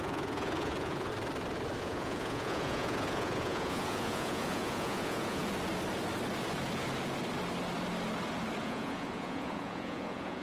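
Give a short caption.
Sikorsky CH-53E Super Stallion three-engine heavy-lift helicopter running, a steady heavy rotor and turbine noise.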